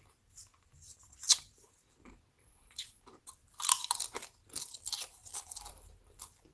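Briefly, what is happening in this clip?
Chips crunching and being chewed.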